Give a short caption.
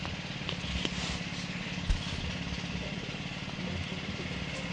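Steady low hum of an idling engine.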